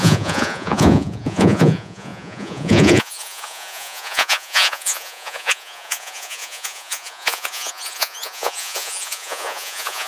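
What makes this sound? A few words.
logs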